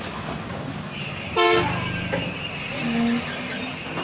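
A vehicle horn gives one short, loud toot about one and a half seconds in, over steady outdoor background noise; a fainter, lower tone follows about three seconds in.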